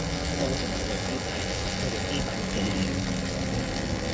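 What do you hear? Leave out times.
Steady low rumble of wind and movement while riding a bicycle, under voices of people talking nearby.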